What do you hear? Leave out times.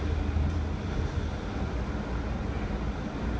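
Mercedes-Benz OC500LE city bus heard from inside the cabin while driving: the steady low rumble of its 12-litre OM457hLA straight-six diesel, mixed with road noise.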